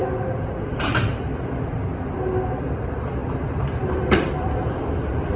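Two sharp knocks of a cricket ball being played, one about half a second in and a crisper one about three and a half seconds in, over a steady background drone with faint held tones.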